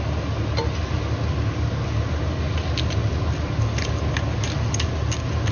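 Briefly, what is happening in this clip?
Sliced mushrooms being stirred with a spatula in a ceramic casserole dish on a stove, over a steady low rumble and hiss.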